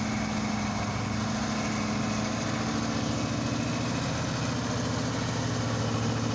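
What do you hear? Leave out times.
Heavy tractor-trailer truck's diesel engine labouring at low revs up a steep climb under a full load.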